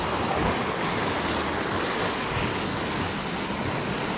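Sea surf washing steadily on the shore, with wind blowing across the microphone.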